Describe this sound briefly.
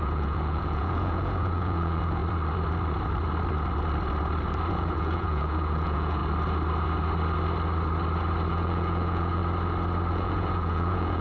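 500 mini sprint's engine running hard at racing speed, heard onboard over a heavy low rumble.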